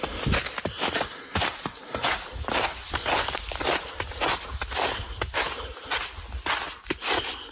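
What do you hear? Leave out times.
Footsteps in fresh snow as a hiker walks at a steady pace.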